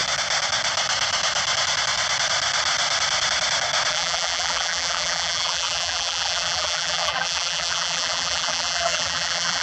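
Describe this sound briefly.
Handheld radio used as a spirit box, sweeping through stations: a steady hiss of static, finely chopped by the sweep.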